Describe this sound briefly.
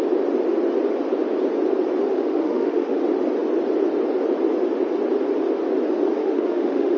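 A gentle fan's steady rush of air, even and unchanging throughout, deep rather than hissy.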